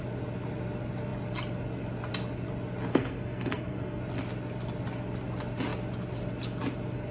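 Close-up eating sounds from picking at a fried chicken wing and licking fingers: soft lip smacks and small clicks, one every second or so, over a steady low hum.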